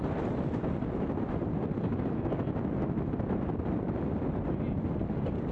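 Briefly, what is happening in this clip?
Steady wind noise buffeting the microphone of a moving motorcycle, a loud even rush with the bike's running noise mixed in beneath it.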